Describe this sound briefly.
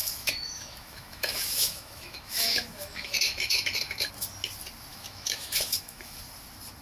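Farrier's hoof knife paring horn from the bars of a horse's hoof.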